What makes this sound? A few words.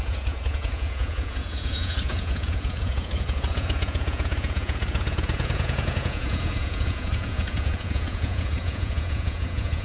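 motorcycle engine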